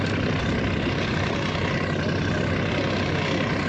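Outboard boat motor idling steadily, a low even hum under a constant wash of noise.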